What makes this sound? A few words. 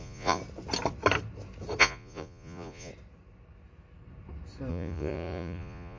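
hand tools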